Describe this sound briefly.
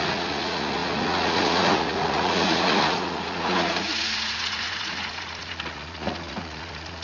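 LiuGong crawler excavator's engine running under load while the bucket works river stones and gravel.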